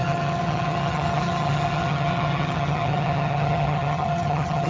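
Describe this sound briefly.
Claas Jaguar 970 forage harvester with its MAN V8 engine running under load while chopping sorghum, a steady heavy engine sound with a constant high whine over it.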